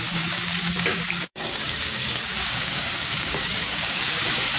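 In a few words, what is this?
frying food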